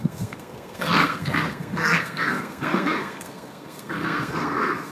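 Jagdterrier puppies play-fighting, giving a string of short growls and yaps, one every half second to a second, with a longer stretch about three and a half seconds in.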